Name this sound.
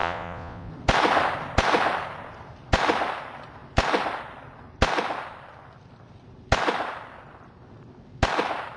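pistol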